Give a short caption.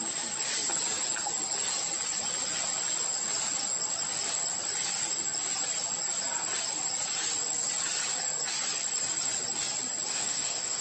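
Steady high-pitched insect chorus: an unbroken two-note buzz in the forest canopy, with scattered faint ticks.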